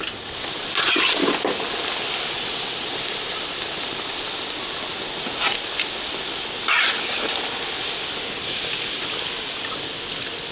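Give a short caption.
Hot oil sizzling steadily in a cast-iron pot as stuffed bulgur köfte deep-fry.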